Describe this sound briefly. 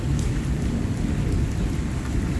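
Heavy rain in a thunderstorm: a steady low rumble runs under a hiss, with scattered drops pattering on hard surfaces.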